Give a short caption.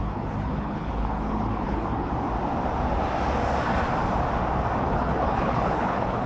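Road traffic.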